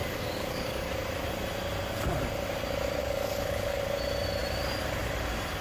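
Comec ACF200 head-surfacing machine running with a steady hum. About two seconds in there is a click, then a motor whine grows stronger for a few seconds as the table carries the cylinder head to the other end of the cutter.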